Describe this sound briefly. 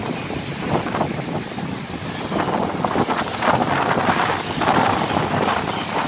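Busy roadside ambience: motor vehicles, motorcycles among them, passing with engine pitch shifting as they go by, under a steady hum of traffic and people's voices.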